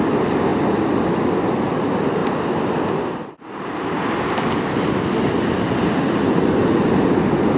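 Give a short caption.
Ocean surf breaking and washing up the shore: a steady rush of waves.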